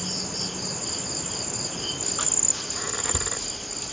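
Crickets chirping in a steady, high, pulsing trill. A single knock sounds about three seconds in.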